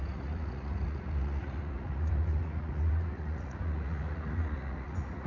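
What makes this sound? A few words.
traffic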